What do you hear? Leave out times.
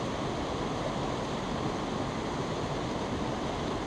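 Waterfall and mountain stream rushing over rocks in a steady, dense wash of water noise. The level and tone shift abruptly several times.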